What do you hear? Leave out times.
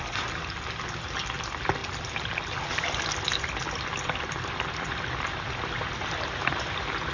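Marinated fish pieces sizzling and crackling as they deep-fry in hot refined oil in a kadhai.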